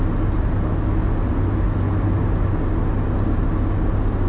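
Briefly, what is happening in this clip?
Road noise inside a car cruising on a motorway at a steady 60 mph: a continuous low rumble of tyres and engine, even in level.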